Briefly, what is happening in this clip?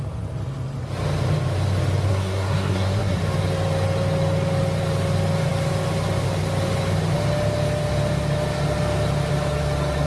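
Honda BF350 5.0-litre V8 four-stroke outboard running at speed, with water rushing past the hull. The engine pitch steps up several times.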